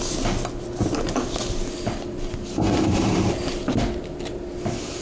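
Scattered knocks and rustling, the loudest a thump about two and a half seconds in and a sharp knock a second later, over a faint steady hum.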